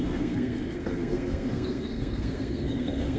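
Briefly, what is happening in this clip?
Steady low background hum of an indoor room, with no distinct sounds standing out.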